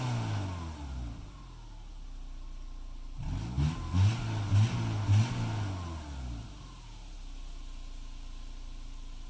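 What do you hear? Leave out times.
2002 Subaru Impreza 2.5's non-turbo flat-four running through an Invidia N1 3-inch catback exhaust, idling and being revved in the driveway. Several revs rise and fall.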